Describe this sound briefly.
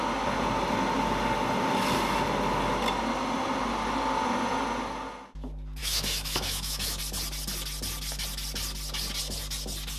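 A belt grinder runs with a knife blade held against the belt.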